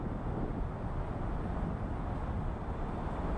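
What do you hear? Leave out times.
Steady low rumble of engines at a riverside construction site, diesel machinery and road traffic blended together, with no distinct knocks or pitched tones.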